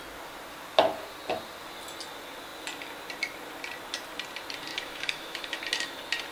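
A metal spoon knocks twice against a drinking glass, then clinks lightly and quickly against the glass and ice while stirring watermelon juice.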